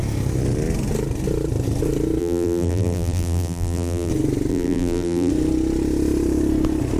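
Four-wheeler (ATV) engine running under way from an onboard mount, its revs rising and falling through the first half and then held steady from about halfway.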